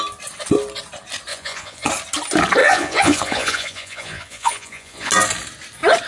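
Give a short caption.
A dog giving several short barks and whines, excited as its food is brought to the bowl.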